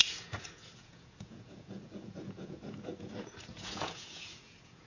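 Parker Jotter ballpoint pen clicking a couple of times at the start, then its tip scratching on a small paper notepad while scribbling, and the paper rustling as the pad is picked up near the end.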